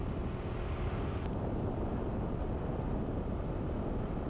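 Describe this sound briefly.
Steady rushing road and wind noise from a moving vehicle, heavy at the low end, with wind buffeting the microphone. The noise changes abruptly a few times.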